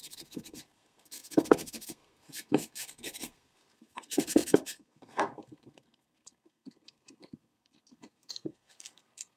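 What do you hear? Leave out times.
Small metal parts of a 1954 McCulloch 99 chainsaw carburetor clinking, tapping and scraping against the housing and a wooden bench as it is taken apart by hand.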